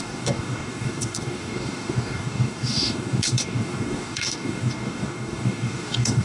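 Several faint, sharp clicks and taps at irregular intervals, including a close pair about halfway through, from hands and fingernails meeting while signing, over low room noise.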